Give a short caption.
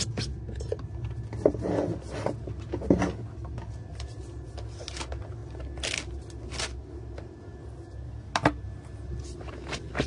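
Tissue wiping and rubbing over chair seats and backs, with scattered light knocks and scrapes of handling.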